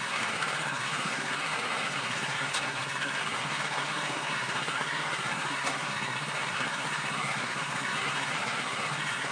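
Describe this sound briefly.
Air-cooled gas engine of a Woodland Mills portable band sawmill running steadily, with a few light ticks.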